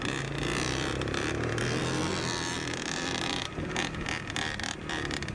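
Dirt bike engines running at low, steady revs while putting along a trail, heard from a bike-mounted camera with wind noise on the microphone. A few knocks and rattles come about three and a half to four and a half seconds in.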